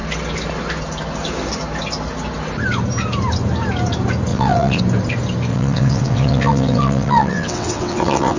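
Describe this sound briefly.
Maltese puppies giving short high squeaks in quick runs of four or five.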